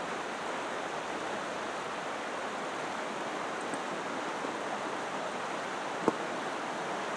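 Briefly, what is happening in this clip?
Steady rush of a shallow river running over rapids.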